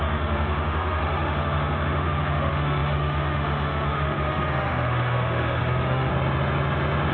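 Massey Ferguson 375 tractor's four-cylinder diesel engine running steadily under heavy load while hauling a loaded sugarcane trolley, a low pulsing engine note that dips slightly in pitch about four and a half seconds in.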